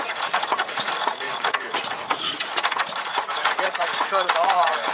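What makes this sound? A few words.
stationary engine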